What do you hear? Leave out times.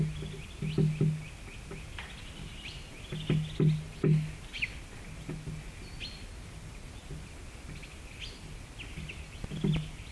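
Small birds chirping in the surrounding forest.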